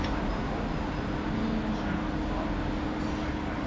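Steady low rumble of a heavy vehicle running on the street close by, with a constant low hum over it.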